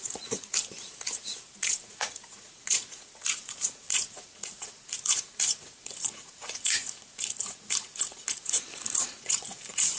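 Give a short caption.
A person chewing thick-crust square pizza: soft, irregular mouth clicks and crackles.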